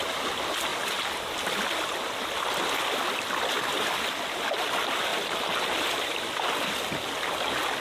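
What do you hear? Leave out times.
Flooded stream running steadily, swollen with spring snowmelt.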